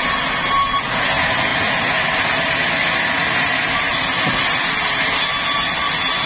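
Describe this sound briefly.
Sawmill band saw running and ripping a red meranti plank as it is fed through the blade: a steady mechanical noise with a faint high whine.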